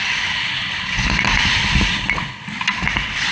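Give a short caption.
Mountain bike ridden fast over a dirt woodland trail: a steady rush of tyre and wind noise, broken by sharp, irregular clacks and knocks as the bike hits bumps and roots.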